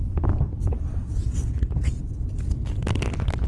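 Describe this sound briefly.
Gym chalk blocks being crushed and crumbled: a dense, irregular run of crunches and crackles over a dull low rumble.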